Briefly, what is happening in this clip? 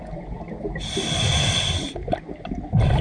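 Scuba diver breathing through a regulator.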